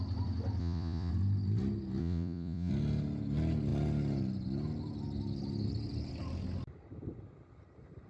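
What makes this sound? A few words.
engine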